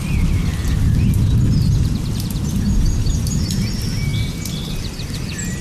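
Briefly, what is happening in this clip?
Small birds chirping and trilling again and again over a steady hiss of rain.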